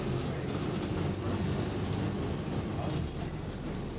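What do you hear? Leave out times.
Interior of a moving bus: the engine running and road noise, steady throughout.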